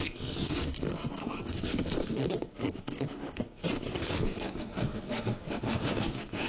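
Hands opening a cardboard shipping box: irregular scraping and rasping of packing tape and cardboard, with many small knocks and clicks.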